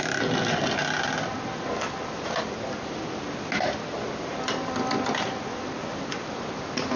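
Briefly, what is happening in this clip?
Plastic Lego models being handled and set down on a wooden tabletop.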